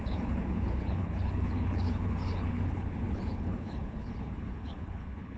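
Many short, high chirps of small birds scattered throughout, over a low steady rumble heard from inside a car.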